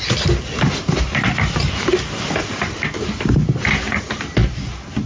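Someone moving about close to the microphone: irregular knocks, taps and rustles, with a few heavier thumps of footsteps in the second half.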